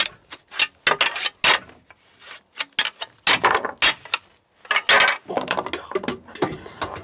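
A pair of deer rattling antlers clashed and ground together in irregular runs of sharp clacks, with short pauses between runs. This is antler rattling, used by deer hunters to imitate two bucks fighting.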